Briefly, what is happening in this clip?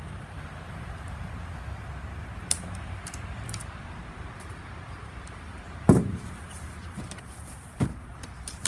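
Packaging being handled while new nail guns are unboxed.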